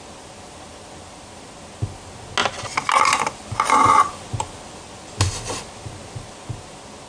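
Miniature toy baking tray sliding into and out of a red plastic toy oven, clicking and scraping against its shelf. Quiet at first, then a run of small clicks from about two seconds in, loudest around three to four seconds, with one more scrape a little later.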